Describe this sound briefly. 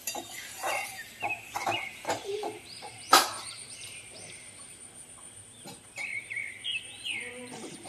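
A spatula stirring and knocking against a metal wok as the curry is stirred.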